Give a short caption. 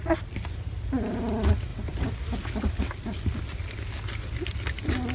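Three-week-old rough collie puppies moving about on puppy pads, with scattered small taps and rustles.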